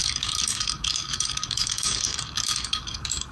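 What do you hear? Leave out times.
A clear straw stirring ice cubes in a ridged glass of iced coffee: a quick, uneven run of light clinks of ice and straw against the glass.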